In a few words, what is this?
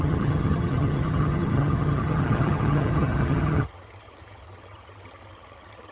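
diesel truck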